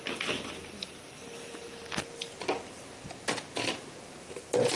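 Plastic food containers being packed into a cloth bag: scattered light knocks, clicks and rustles, with the loudest clatter near the end.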